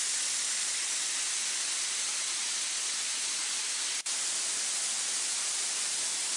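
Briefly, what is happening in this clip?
Beușnița waterfall's white water pouring over limestone ledges: a loud, steady rush.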